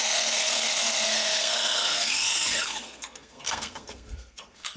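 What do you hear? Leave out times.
Battery-powered press tool crimping a 1¼-inch copper press fitting.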